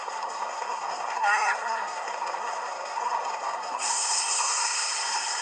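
Sound-decoder recording of an Irish 181 class diesel locomotive played through a small speaker inside the model: the diesel engine running steadily, with one short horn blast about one and a half seconds in. About four seconds in, a loud hiss joins the engine sound.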